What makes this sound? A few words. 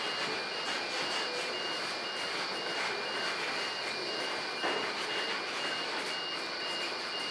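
freight train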